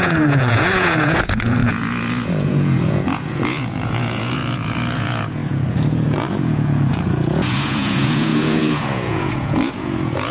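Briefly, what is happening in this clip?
Dirt bike engines revving up and down, pitch rising and falling repeatedly as the throttle is worked.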